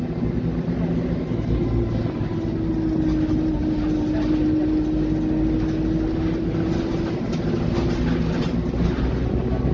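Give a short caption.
Diesel bus heard from inside the passenger saloon, idling with a low hum.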